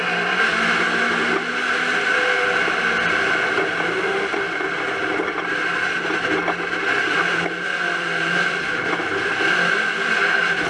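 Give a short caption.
Volvo 240 estate banger race car's engine running and revving, heard from inside the stripped-out cabin.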